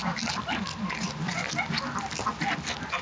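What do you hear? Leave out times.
A cat chewing dried minnows: a quick, uneven run of small crisp crunches.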